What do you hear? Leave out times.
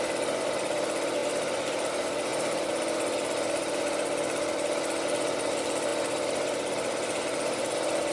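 16mm film projector running, a steady mechanical hum that does not change.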